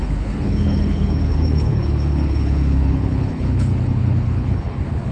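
Road traffic on a wet city avenue: the engines and tyres of passing cars and vans give a steady low rumble. A faint high whine runs from about half a second in until nearly three and a half seconds in.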